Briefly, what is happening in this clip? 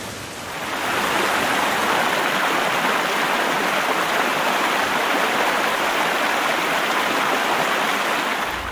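A steady hiss of heavy rain.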